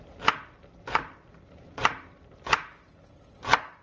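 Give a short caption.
Knife dicing an onion on a wooden cutting board.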